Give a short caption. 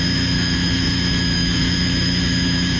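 Ryobi string trimmer running at full speed.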